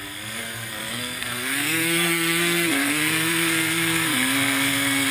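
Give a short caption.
Motorcycle engine accelerating on an ice track, the revs climbing and dropping back with each upshift.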